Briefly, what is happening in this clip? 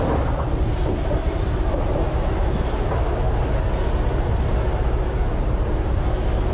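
Large hydraulic mining excavator working, its big diesel engine running steadily under load with a deep drone as it swings and digs.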